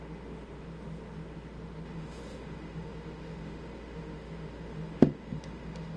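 Steady low background hum, with one sharp knock about four and a half seconds in as a pillar candle is set down on a tabletop.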